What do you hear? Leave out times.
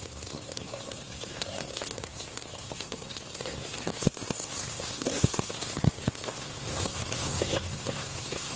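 Chopped onions sizzling as they hit hot oil in a clay pot.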